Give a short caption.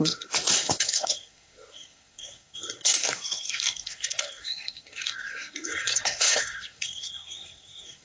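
A kitten chewing and crunching a lizard, with sharp crunching clicks scattered throughout.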